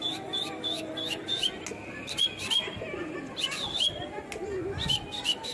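Small birds chirping: a rapid run of short, high chirps, several a second, coming in clusters.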